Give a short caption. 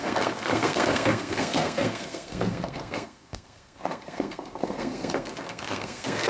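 Cardboard box being handled and opened: irregular scraping and rubbing of cardboard as the box is slid, tilted and its flaps pulled open, in uneven spells with a few sharp knocks and short pauses between.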